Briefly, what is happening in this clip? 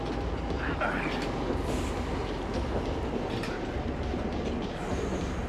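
A commuter train running along the tracks: a steady rolling rumble from the wheels on the rails.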